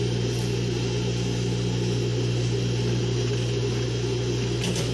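Sewing machine's electric motor humming steadily with a low, even tone while the work sits under the needle. A few sharp clicks come in near the end.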